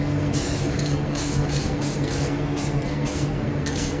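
Aerosol spray paint can hissing in a string of short bursts as paint is sprayed onto a board. A steady low hum runs underneath.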